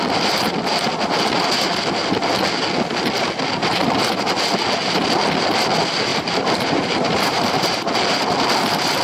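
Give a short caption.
Wind buffeting the camera microphone and water rushing and spraying past the hull of a Hobie Tiger catamaran sailing fast in strong wind, a steady, fluttering rush.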